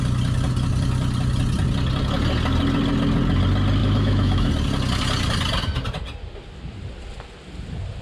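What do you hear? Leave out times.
The 1976 Chevrolet C10's inline-six engine running.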